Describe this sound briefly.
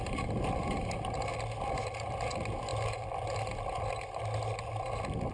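Steady rumble of wind and tyre noise from a road bike climbing a rough, gravelly mountain road.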